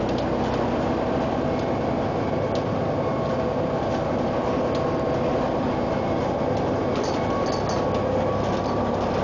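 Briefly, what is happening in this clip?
Inside a moving bus: steady engine and drivetrain drone with road noise, and a whine that slowly rises and falls as the bus changes speed.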